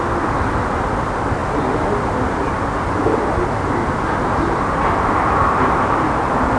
Galway, Ireland - Back garden, Seaman Drive
Dogs barking, birds singing, lawnmowers, DIY and the nearby busy Galway-Headford road as heard from the back garden of a house I had been living in for three months and have since moved out of, in the quiet neighbourhood of Riverside. This estate was built on top of an old city dump, some of the houses (including mine) had suffered some major infrastructural damage due to land sinkage. Recorded with a Zoom H1 on the windowsill of my ground-floor window.
Co. Galway, Ireland